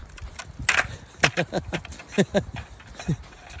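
Footsteps clicking on a wet paved sidewalk, short and uneven, with a woman's brief wordless voice sounds about one and a half seconds in, again near the middle, and once more near the end.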